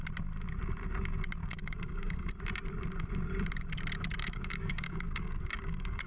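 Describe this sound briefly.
Wheels of a dog-drawn scooter rig rolling fast over a dirt trail: a steady rumble and hiss with frequent small rattles and clicks from the rig.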